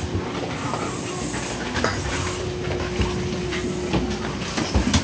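Inside a new-type Tokyo Monorail car standing at the platform: the steady hum of the car, with a faint held tone in the middle. A few sharp knocks come about four and a half seconds in.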